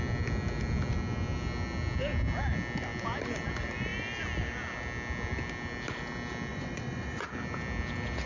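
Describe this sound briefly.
Pickleball rally.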